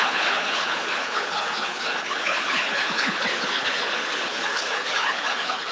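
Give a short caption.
Audience laughing.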